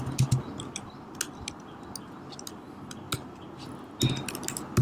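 Computer keyboard typing: irregular, separate keystrokes with short pauses between them.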